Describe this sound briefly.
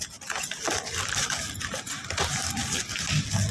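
Paper rustling and scraping as a large stiff card is handled and slid over a plastic bag, with irregular small clicks and crinkles throughout.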